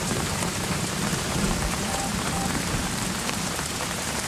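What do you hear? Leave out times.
Steady rain falling on apple tree leaves.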